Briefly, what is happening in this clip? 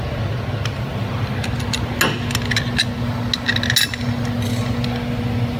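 Steel wrenches clinking against the jam nut and bladder stem of a bladder accumulator as the jam nut is loosened: half a dozen sharp, scattered metal clicks.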